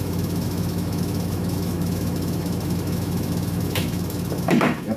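Hand tools working on the voltage regulator's wiring to remove a burnt terminal: a click about four seconds in and a louder clack near the end, over a steady low electrical hum.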